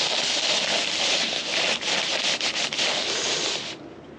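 A hand rubbing and pressing a sheet of paper down onto a paint-covered canvas: a steady papery rubbing hiss that breaks off briefly near the end as the sheet is lifted and set down again.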